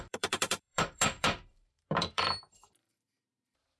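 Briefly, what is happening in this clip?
Hammer tapping a steel pin punch against a pocket-knife liner lying on a steel bench block, driving out its pins.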